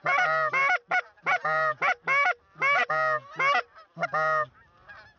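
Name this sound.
goose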